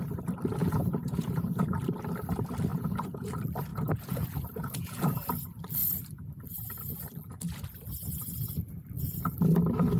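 Water lapping and rushing along the hull of a gliding fishing kayak, with wind rumbling on the microphone; louder near the end.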